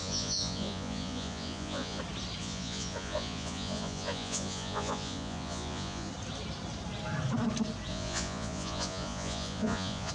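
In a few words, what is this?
chicken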